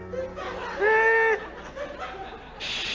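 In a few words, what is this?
man's voice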